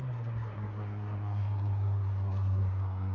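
A motor running with a low steady hum. Its pitch drops about half a second in, then holds while it gets slightly louder.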